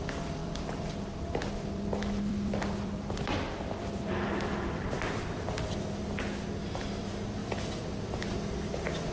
Walking in a museum, concrete floor